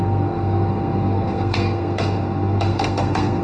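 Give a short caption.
Yogurt being added from a plastic tub into a ceramic bowl.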